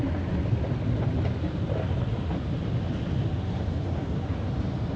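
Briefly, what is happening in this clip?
Steady low rumble and hiss of an underground MRT station interior with a moving escalator, with faint voices in the background.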